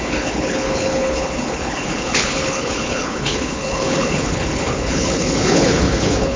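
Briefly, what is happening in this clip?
MF77 Paris Métro train standing at the platform, its onboard equipment giving a steady electrical hum.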